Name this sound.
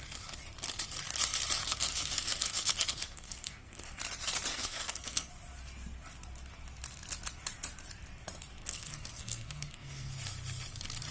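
plastic packet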